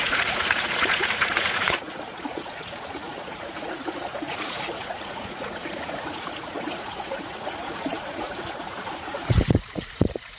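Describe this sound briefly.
Small creek running steadily over stones.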